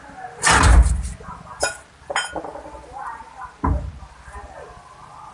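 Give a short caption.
Metal knocks and clunks from a car's steering knuckle, hub and brake disc being tilted and handled with the upper ball joint undone.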